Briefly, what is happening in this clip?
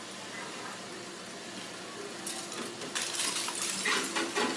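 Doosan crawler excavator running steadily while it breaks up brick and concrete walls, with scattered knocks and crunches of falling debris.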